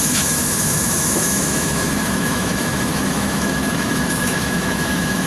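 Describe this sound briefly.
Cabin noise of a Volgabus 5270G2 city bus under way: a steady low rumble from its Yuchai natural-gas engine and drivetrain with road noise, under a constant thin high whine.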